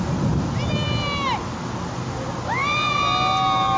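Drawn-out, high-pitched shouted calls from several voices: a short call about a second in, then longer held calls near the end, overlapping at different pitches, over low background noise.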